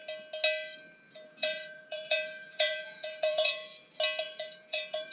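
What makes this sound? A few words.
cowbell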